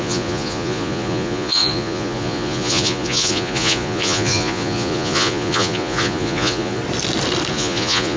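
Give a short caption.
Metal spoon faintly scraping seeds and stringy pulp out of a baked spaghetti squash half.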